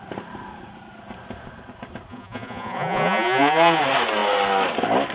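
Two-stroke trials motorcycle engine revving hard for about two seconds as the bike is hopped up a rock step, its pitch rising to a peak and then falling. Before that the engine runs quietly, with small knocks.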